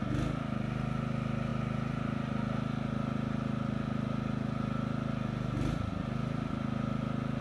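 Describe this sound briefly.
Small portable petrol generator running steadily.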